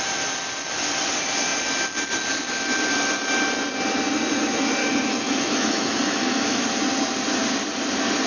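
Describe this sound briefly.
Rover/Lucas gas turbine ground power unit running steadily at its governed speed. A continuous rushing exhaust noise with a steady whine on top.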